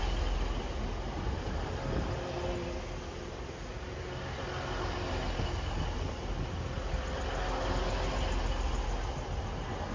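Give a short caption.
A train moving along the line close by: a loud continuous rumble with a steady hum over it, swelling and easing.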